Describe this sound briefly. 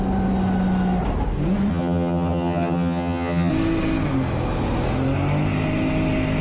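Turbocharged BMW M3 drift car's engine, heard from inside the cabin.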